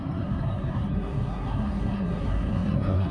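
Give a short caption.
Truck-mounted crane's engine running to drive the crane's hydraulics as it hoists a wall panel.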